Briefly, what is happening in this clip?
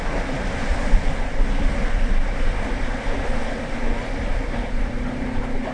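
Wind buffeting the microphone over breaking surf and choppy water, with a boat's outboard motor running under it.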